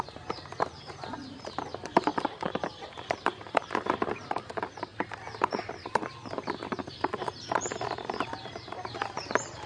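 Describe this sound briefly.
A flock of ducklings pecking and dabbling in a plastic basin: fast, uneven clicking and tapping of bills and feet on the plastic.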